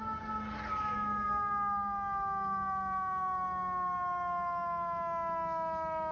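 Fire engine siren on a Seagrave Attacker pumper, wailing with a pitch that falls slowly and evenly. A short hiss about a second in.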